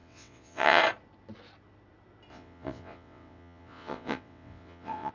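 Small metal battery-cable lug terminals clinking together in the hands and being picked up off a table, with one louder clatter about a second in and a few scattered clicks and knocks after it.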